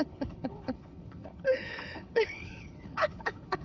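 A dog scrabbling its way up while carrying a stick: a run of quick, uneven clicks and knocks from claws and the stick. About two and a half seconds in there is a short vocal sound with a bending pitch.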